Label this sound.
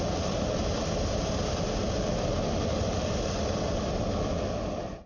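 balloon burner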